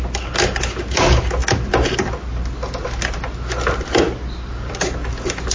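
Pliers clicking and tapping on the plastic harness plug and its retainer clip, a scatter of small irregular clicks with sharper ones about half a second in and about three and a half seconds in, as the mini split's fan motor plug is worked loose.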